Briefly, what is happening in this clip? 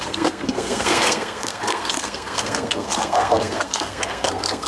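Close-miked chewing of soft steamed pork skin, a steady run of mouth clicks and smacks.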